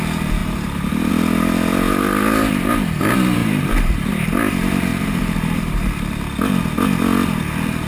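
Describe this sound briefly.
Yamaha YZ250F four-stroke single-cylinder motocross engine revving up and down over and over as the throttle is opened and closed through the gears, heard on board.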